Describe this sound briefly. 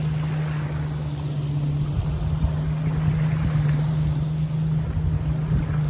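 A motorboat engine droning steadily out on the lake, one unchanging low tone.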